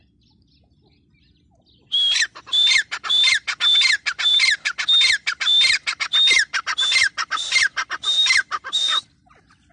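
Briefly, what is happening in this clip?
Grey francolin calling.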